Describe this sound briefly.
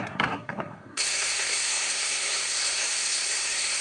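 Aluminium stovetop pressure cooker letting off steam.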